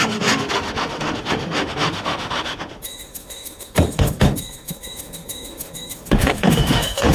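A snow brush's ice scraper scraping snow and ice off the top of a metal utility box in quick repeated strokes, with a few louder scrapes or knocks later on.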